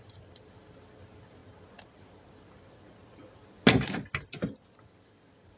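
A quick cluster of about four knocks and clattering bangs in a small fishing boat, all within just under a second a little past halfway through, over faint background noise.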